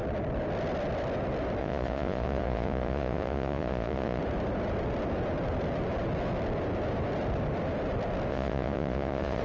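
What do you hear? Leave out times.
Motorcycle riding at a steady speed, its engine drone held at an even pitch under a steady rush of wind and road noise.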